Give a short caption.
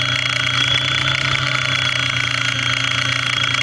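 Radio-controlled model helicopter's motor and rotor heard from on board in flight: a steady low hum with a high whine over it, holding nearly the same pitch throughout.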